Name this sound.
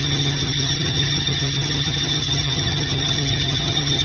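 power drill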